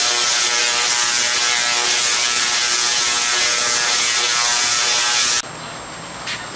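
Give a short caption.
A Tesla coil firing.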